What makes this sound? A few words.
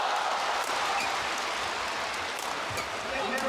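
badminton rally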